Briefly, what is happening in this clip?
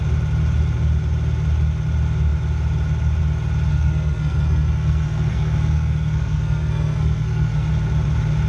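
Aerocruiser float plane's piston engine and propeller running steadily in flight, a constant low drone heard from inside the cabin.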